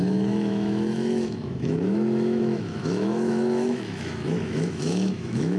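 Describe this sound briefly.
Big-block Ford V8 in an OBS Ford mud truck revving hard as it bogs through a mud pit.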